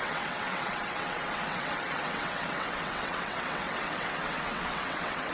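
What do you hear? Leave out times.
Washed salt pouring off a belt conveyor into a ship's steel cargo hold, with the conveyor machinery running: a steady rushing noise with a faint constant hum.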